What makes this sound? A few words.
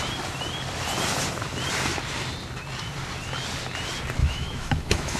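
bird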